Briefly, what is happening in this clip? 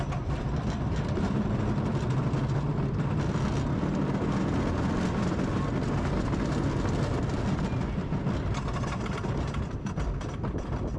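Knoebels Twister wooden roller coaster train rattling and rumbling along its wooden track through the timber structure.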